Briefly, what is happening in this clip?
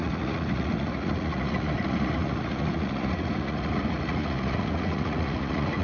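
Kubota DC-105X combine harvester's diesel engine running steadily while the machine cuts rice, with a faint high whine from its machinery.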